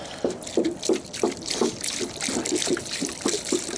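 Milk glugging out of an upturned plastic milk jug in regular gulps, about three a second, splashing onto the ground.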